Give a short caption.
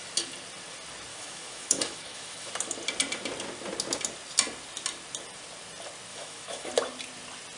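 Dough pieces deep-frying in hot oil with a steady sizzle, while a wire skimmer clinks and scrapes against the pot as the fried pieces are lifted out.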